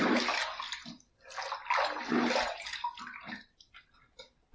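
Water splashed onto the face from cupped hands to rinse off lather after a shaving pass: two rounds of splashing, then scattered drips. A short low thump near the end is the loudest sound.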